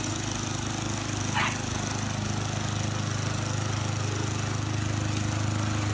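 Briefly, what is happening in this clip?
Walk-behind gas lawn mower engine running steadily as it is pushed across grass.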